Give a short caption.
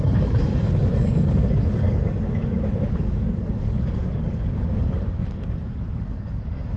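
Freight train's container-carrying flatcars rolling past on the track, a low rumble that fades steadily as the train moves away.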